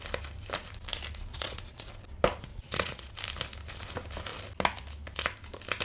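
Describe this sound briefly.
Blocks of gym chalk being squeezed, snapped apart and crumbled by hand: a continuous run of irregular crunches, with a few louder snaps.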